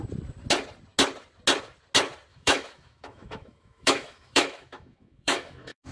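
Hammer striking metal: about nine sharp, ringing clangs, many in pairs about half a second apart, with a pause of over a second midway. The blows are driving a metal fitting a few millimetres at a time.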